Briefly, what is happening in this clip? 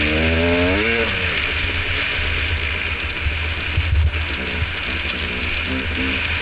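Dirt bike engine revving, its pitch rising and falling several times as the rider accelerates and eases off, with heavy wind rumble on a helmet-mounted microphone.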